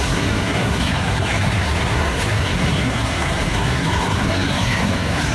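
A car's rear door being opened, its latch clicking once about one and a half seconds in, over a steady low outdoor rumble with a few faint chirps.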